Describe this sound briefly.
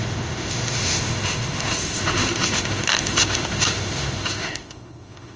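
Hands working a glued upholstery covering over the edge of a door trim rail: soft rustling and scraping with a few sharp clicks, over a faint steady hum.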